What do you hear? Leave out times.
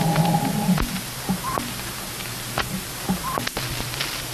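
A pause in an old broadcast recording.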